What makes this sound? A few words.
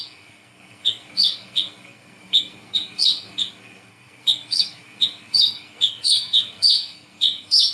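sunbird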